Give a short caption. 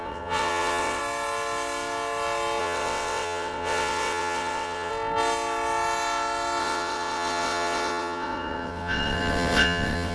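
Canadian Pacific heritage EMD F-unit diesel locomotives, led by 1401, rumbling past slowly.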